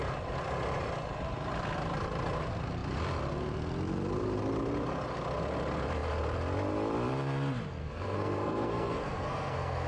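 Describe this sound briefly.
Single-cylinder enduro motorcycle engine running under way, the revs rising and falling again and again as the rider works the throttle through the gears.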